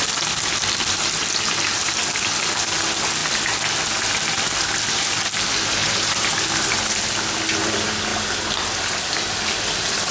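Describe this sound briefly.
Mandazi dough pieces deep-frying in hot vegetable oil in a metal wok: a steady sizzling hiss with scattered crackles and pops, and a few sharper ticks.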